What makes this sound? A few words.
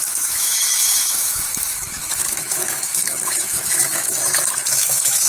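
pouring water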